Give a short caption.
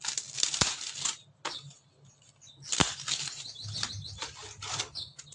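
Strips of old, dry wooden ceiling board being split and torn apart by hand.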